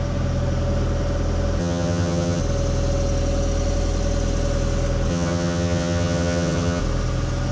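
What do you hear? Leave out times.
Excavator's diesel engine running steadily with a thin, even whine.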